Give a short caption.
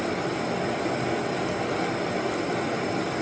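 Handheld gas torch burning with a steady hiss.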